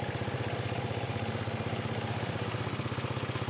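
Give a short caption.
Petrol engine of a 1930s Dennis Z-type cylinder lawn mower running steadily while the mower is driven across the lawn, with a fast, even firing beat.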